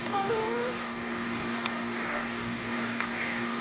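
A steady low hum, with a brief soft wavering voice sound about half a second in and a small click near two seconds.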